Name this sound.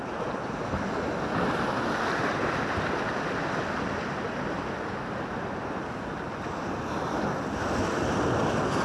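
ocean waves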